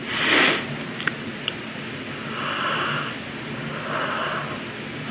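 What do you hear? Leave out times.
A woman yawning: a run of breathy, drawn-out inhales and exhales through a wide-open mouth.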